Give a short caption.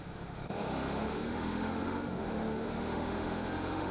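Single-cylinder CG250 motorcycle engine in an RPS Condor minibike, heard from the bike while riding.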